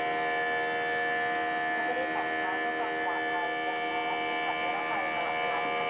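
Airbus A320 cabin noise in the climb after takeoff: the turbofan engines' steady whine of several held tones over a constant rush of air.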